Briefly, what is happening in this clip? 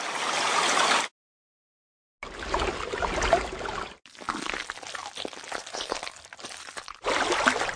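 Liquid pouring and trickling in short edited bursts: some swell up and cut off abruptly, others crackle and splash unevenly, broken by brief silences.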